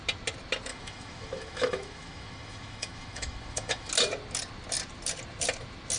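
Hand ratchet wrench clicking as bolts on an engine are turned: a few scattered clicks at first, then a steady run of about three clicks a second from about halfway, with one much louder click among them.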